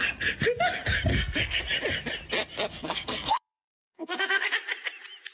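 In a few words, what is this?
laughter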